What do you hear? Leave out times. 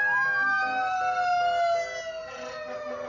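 Several emergency-vehicle sirens wailing at once, their pitches sliding slowly up and down out of step with each other.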